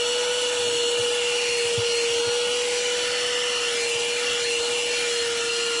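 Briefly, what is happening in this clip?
Ryobi ONE+ P713 18 V cordless handheld vacuum running steadily at full speed with a high, even whine while vacuuming a car's floor carpet.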